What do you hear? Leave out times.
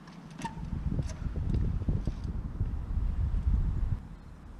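Wind buffeting the microphone in a low rumble that comes and goes in long gusts, with a few sharp clicks in between.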